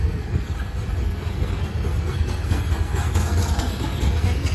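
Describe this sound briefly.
Loaded coal hopper cars of a long freight train rolling past: a steady heavy rumble of steel wheels on rail with light clicks, and wind buffeting the microphone.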